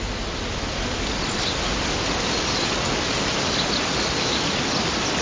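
Steady hiss of falling water, with faint high chirps from about one and a half seconds in.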